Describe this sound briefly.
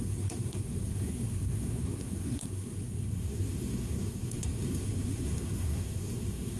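Scattered faint clicks of a metal loom hook against the plastic pegs of a rubber-band loom as bands are lifted over, two of them sharper, over a steady low hum.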